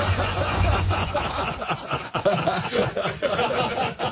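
People laughing and chuckling at a joke, several voices overlapping.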